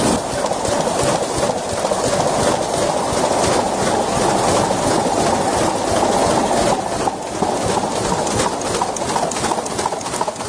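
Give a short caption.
Vega Altair folder-gluer running, with a rapid, regular clacking as corrugated box blanks are fed through and folded.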